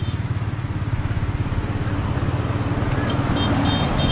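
Motorbike engine running steadily at low speed as the bike rolls slowly. A few short high chirps sound near the end.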